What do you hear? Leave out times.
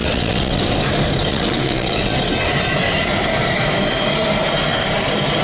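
Radio-controlled scale model trucks running, a steady low rumble with a faint whine, over a murmur of people.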